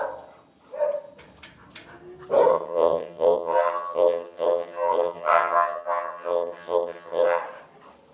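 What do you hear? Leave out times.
Dogs barking over and over in quick volleys, with a few short lulls.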